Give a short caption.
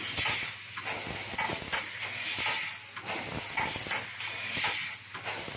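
Automated switch assembly machine running: a steady hiss of compressed air from its pneumatic actuators, broken by many quick clacks and knocks as the tooling moves and closes on the switch parts.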